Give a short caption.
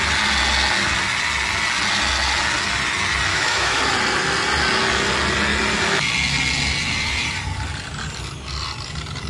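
Angle grinder with a polishing pad running against the edge of a natural granite countertop, a steady whine with the pad rubbing on the stone; the grinder is run through a 110-volt adapter so it turns less aggressively.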